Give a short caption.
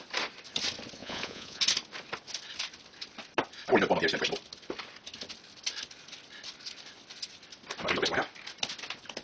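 Gloved hands scooping wet Sculptamold papier-mâché compound from a plastic tub and pressing it onto foam blocks: irregular soft handling noises and taps of the tub.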